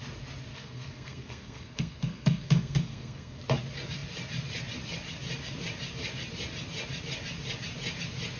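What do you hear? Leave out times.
A metal ladle scraping, clinking and knocking against a large wok as egg fried rice is stirred and pressed, over the steady rush and hiss of a gas wok burner.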